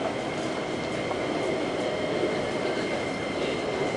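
Steady din of a busy railway platform, with a JR Kyushu 813 series electric train standing alongside and a thin steady high tone running through it.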